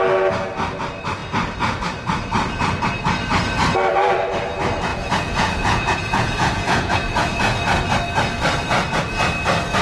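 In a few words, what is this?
steam locomotive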